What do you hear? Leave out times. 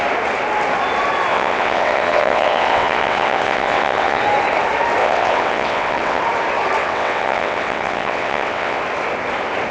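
Audience applause breaking out suddenly and holding steady, with scattered cheering voices and a brief rising whistle above the clapping.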